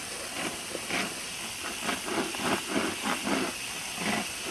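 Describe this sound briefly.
Garden hose spray nozzle jetting water onto a crate of used lava rock filter media, a steady hiss with water spattering off the rocks.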